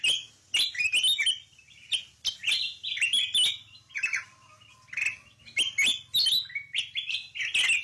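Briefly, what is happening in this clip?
Ruby-throated bulbuls (kutilang emas) calling noisily in short, sharp notes that come in quick, overlapping runs with hardly a pause. It is a lure call used to draw wild birds in.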